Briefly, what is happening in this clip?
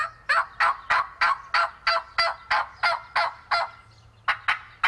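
Turkey calling on a mouth call.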